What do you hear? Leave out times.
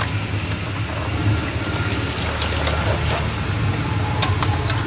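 A steady low rumble like a motor running, with scattered short clicks and light splashing as a plucked duck is cut with scissors and handled in a basin of water.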